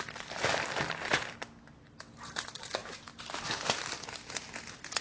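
Strips of small clear plastic bags full of diamond painting drills crinkling as they are handled and moved, with sharp little crackles and a quieter pause about two seconds in.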